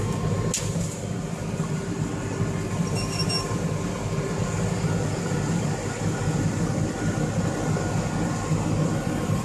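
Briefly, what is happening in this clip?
Case IH Magnum 7140 tractor's six-cylinder diesel engine running steadily under load, heard from inside the cab as it tows a bale wagon.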